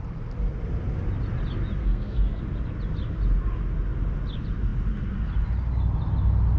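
Wind buffeting the camera microphone: a steady low rumble that grows stronger near the end.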